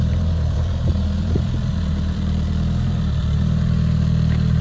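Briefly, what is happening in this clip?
2022 Suzuki GSX-S1000's inline-four engine idling steadily.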